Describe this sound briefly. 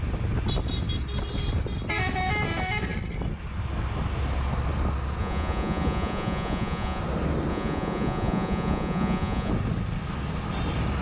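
Heavy trucks running past on a highway, with a constant low engine rumble and tyre noise.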